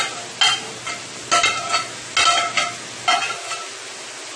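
Metal spoon knocking and scraping against a plate over a stainless steel pot, about half a dozen ringing taps in the first three and a half seconds, as diced tomatoes and scallions are knocked into onions frying in oil. A quiet steady sizzle from the hot oil runs underneath and is left alone near the end.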